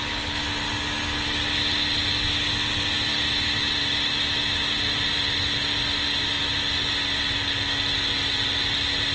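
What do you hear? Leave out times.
Honda TRX400EX quad's single-cylinder four-stroke engine running steadily at cruising speed.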